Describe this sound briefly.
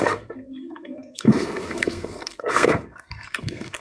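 Close-miked wet squelching and clicking of fingers mixing rice with boiled masoor dal on a paper plate, with mouth sounds of chewing and lip smacks, in irregular bursts.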